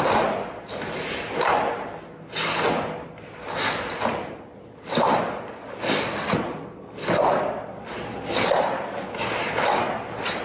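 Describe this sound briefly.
Taekwondo uniform (dobok) sleeves and trousers swishing and snapping with each block, punch and strike of a form, with bare feet stepping on the floor.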